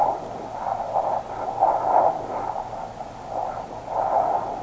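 Steady road and engine noise inside a moving car, swelling and easing a little every second or so.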